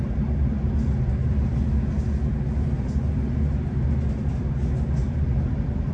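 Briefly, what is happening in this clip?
Steady low rumble of a V/Line passenger train running along the track, heard from inside the carriage, with faint scattered ticks.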